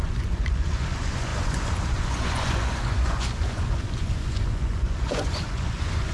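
Wind buffeting the microphone in a steady low rumble, with water washing against shoreline rocks behind it; a single sharp knock about five seconds in.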